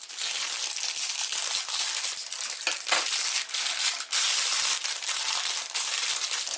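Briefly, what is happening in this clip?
Thin clear plastic packaging bag crinkling and crackling continuously as it is torn open and handled, full of marshmallows being tipped out.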